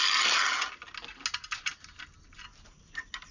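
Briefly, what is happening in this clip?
Angle grinder cutting stainless steel.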